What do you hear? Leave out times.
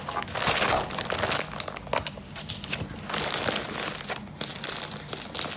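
Plastic courier pouch crinkling and tearing as hands pull it open, in irregular bursts of rustling.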